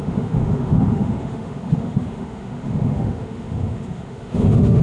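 Rolling thunder with rain, a deep rumble that swells and fades in waves, with its loudest roll near the end.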